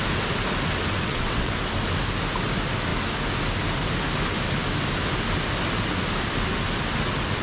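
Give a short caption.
A small waterfall pouring into a rocky plunge pool, making a steady, even rush of water that does not change.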